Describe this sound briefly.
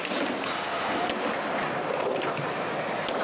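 Skateboard wheels rolling on a smooth concrete floor in a large indoor skatepark hall, with many sharp clacks and knocks of boards scattered through it.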